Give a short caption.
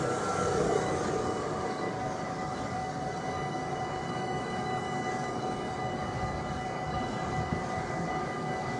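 Level-crossing warning bells ringing steadily while the barriers are down, with low rumbles of waiting and passing road traffic a couple of times.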